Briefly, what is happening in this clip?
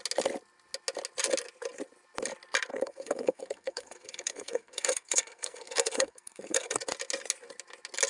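Pliers working a hose clamp onto the drain spout of a front-load washer's rubber door gasket: irregular small metal clicks mixed with rubbing and creaking of the rubber as it is handled.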